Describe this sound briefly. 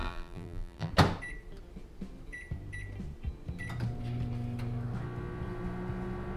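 Countertop microwave oven: the door is shut with a knock.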